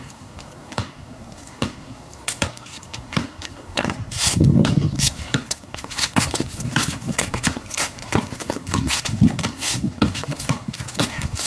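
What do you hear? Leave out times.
A basketball dribbled on a concrete driveway.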